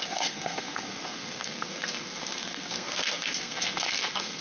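Dog chewing and gnawing: faint, scattered crunches and clicks, busier a little past the middle.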